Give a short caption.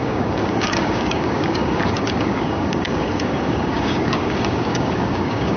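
Scattered small clicks and light rustling of hands handling a 3 mm Depron foam RC plane while refitting its fallen-off single-cell LiPo battery, over a steady low background noise.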